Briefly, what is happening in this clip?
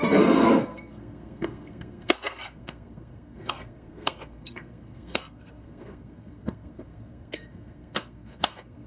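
Kitchen knife cutting strawberries directly on a countertop.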